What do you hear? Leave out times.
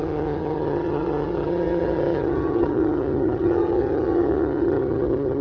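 Yamaha R3's 321 cc parallel-twin engine through an Arrow aftermarket exhaust, heard from the rider's seat.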